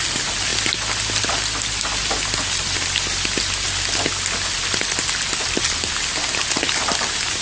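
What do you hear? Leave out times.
Steady rain: a continuous hiss with many separate drops ticking irregularly on a surface.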